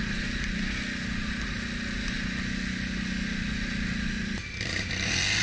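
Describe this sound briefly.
ATV engine running under way, its revs rising and falling a few times.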